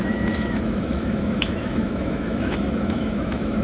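Hand scissors snipping bitter gourd stems: a few sharp clicks against a faint background, the loudest near the end.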